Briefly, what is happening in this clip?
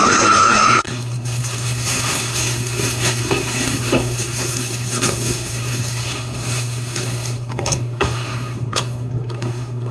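Stainless steel mixing bowl handled in its plastic bag.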